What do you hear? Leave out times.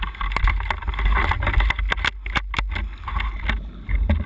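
Muffled underwater noise heard through a camera's waterproof housing.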